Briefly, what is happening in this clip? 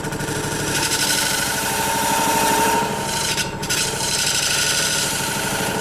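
Lathe running with a low hum.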